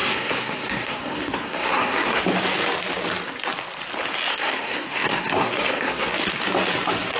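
Thick bubble wrap and plastic packing tape crinkling and crackling as a utility-knife blade cuts them open, with irregular sharp clicks, the sharpest a little after five seconds in.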